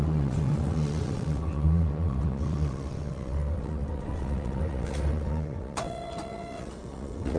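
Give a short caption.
Toei Arakawa Line streetcar running on its rails, heard from inside the car: a steady low rumble of wheels on track.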